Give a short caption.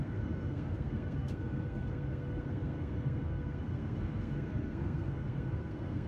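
Jet airliner cabin noise heard from a window seat over the wing.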